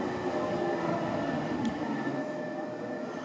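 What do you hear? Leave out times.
Nankai 6300-series electric commuter train pulling into a station and braking to a stop.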